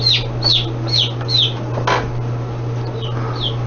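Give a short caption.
Baby Rhode Island Red/ISA Brown chicks, about two and a half days old, peeping.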